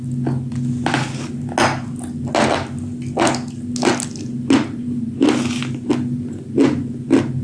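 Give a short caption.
Bites and chewing of a chunk of edible Belgorod chalk, close to the microphone.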